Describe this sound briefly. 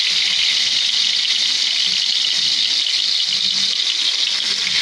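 Fish steaks sizzling steadily in hot oil in a wok.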